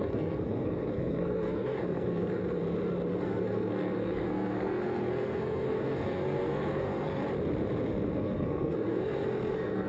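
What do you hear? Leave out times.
Crate modified race car's crate V8 engine at racing speed, heard from the cockpit.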